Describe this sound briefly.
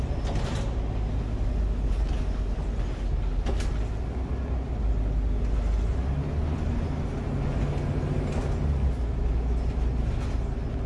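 Onboard sound of a Scania N94UD double-decker bus on the move.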